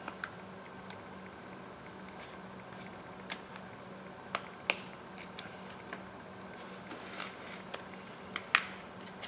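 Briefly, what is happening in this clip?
Scattered, irregular light clicks and ticks of a thin metal pick working along the edge of an iPhone 7 Plus screen, over a low steady hum.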